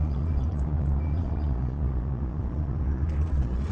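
Steady low outdoor background rumble with no distinct events, and a faint short high chirp about a second in.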